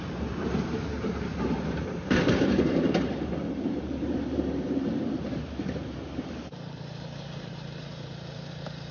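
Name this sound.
snowplow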